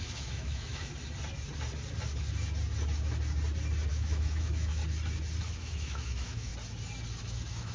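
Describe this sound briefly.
Hand wet-sanding of glazing putty (masilla) on a car fender with a rubber sanding block and 320-grit 3M sandpaper, water trickling over the panel: a steady back-and-forth rubbing, over a low steady hum. The putty is being smoothed flat, not stripped off, until nothing can be felt under the hand.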